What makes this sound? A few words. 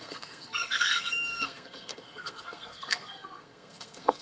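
hammer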